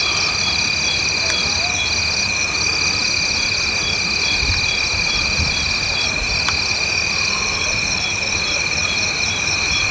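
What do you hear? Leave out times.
Night chorus of crickets and other insects: a steady high-pitched trill with several faster, rapidly pulsing chirps layered above it, over a faint low rumble.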